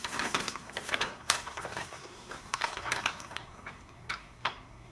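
Diamond-painting canvas's protective release sheet crackling and rustling as it is laid back down over the adhesive, in quick irregular crackles that thin out to a few single clicks near the end.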